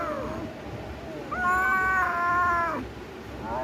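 Kitten meowing in long, drawn-out calls held at a steady pitch: one ends just after the start, another of about a second and a half comes in the middle, and a third begins near the end.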